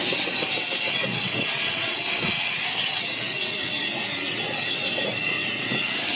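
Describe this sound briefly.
Angle grinder cutting steel plate: a dense, high hissing whine that wavers in pitch as the disc bites.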